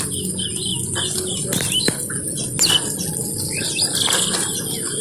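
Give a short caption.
Birds chirping and calling softly, short scattered chirps and brief glides, over a faint steady high hiss.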